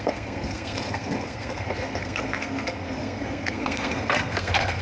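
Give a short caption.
Handling noise from a wireless earbuds case and its packaging: scattered small clicks and taps of plastic and cardboard.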